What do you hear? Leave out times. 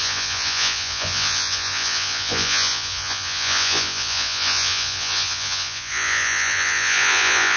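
Shredded chicken and onions sizzling in a hot frying pan, with scattered short knocks and scrapes as a spatula stirs them.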